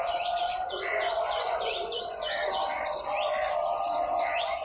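Small birds chirping: a fast run of short, high chirps, about four or five a second, for the first three seconds, then scattered single chirps.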